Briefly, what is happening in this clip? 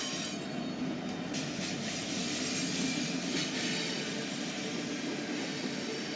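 Freight locomotive air horn sounding a chord.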